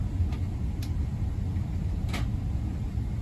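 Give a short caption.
Steady low cabin rumble of a Boeing 777-300ER taxiing, heard from inside the passenger cabin, with a few faint clicks scattered through it.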